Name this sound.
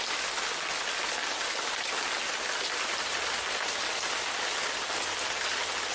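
hiss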